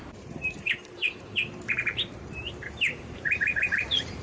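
Small songbird chirping loudly: a string of short, high chirps, with quick runs of three to five repeated notes about two seconds in and again around three and a half seconds.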